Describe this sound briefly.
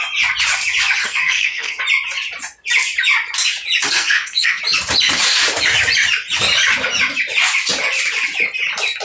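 Many broiler chickens cheeping and clucking at once, a steady chorus of short calls.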